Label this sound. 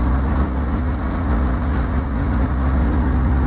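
motorcycle engine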